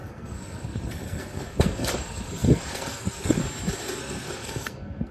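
Milwaukee cordless impact driver with a long bit extension driving screws to fasten a sheet-metal access panel back onto a rooftop HVAC unit. It gives a steady whine with a few sharp knocks and stops abruptly near the end.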